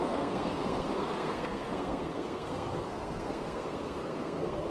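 Small waves breaking and washing up on a sandy beach: a steady rushing noise.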